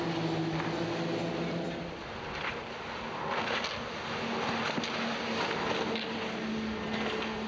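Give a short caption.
Twin 4.3-litre V6 petrol engines of a Princess 266 Riviera powerboat running flat out, a steady engine note over the rush of water and wind.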